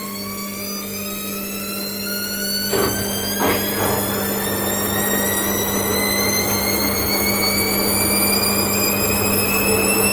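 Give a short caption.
Hisense front-loading washing machine in its spin cycle.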